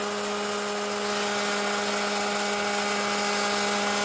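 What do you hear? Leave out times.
Router shaper fitted with a multi-profile bit, running steadily with a hum while it cuts a half-round profile along a strip of wood molding.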